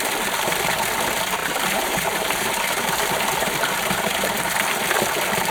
Creek, Bircza, Poland - (77 BI) Creek
Recording of a creek.
Recorded with Soundman OKM on Sony PCM D100